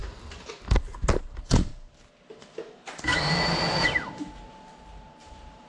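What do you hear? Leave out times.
Low bumps and three sharp knocks.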